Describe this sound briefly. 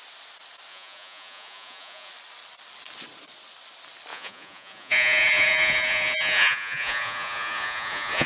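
A Flextail Tiny Pump 2X, a small battery-powered air pump, running with a steady high whine and a rush of air as it inflates a sleeping pad.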